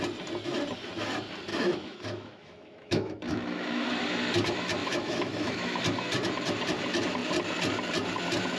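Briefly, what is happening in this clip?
Electric drain-cleaning machine running steadily to clear a grease-clogged kitchen drain line.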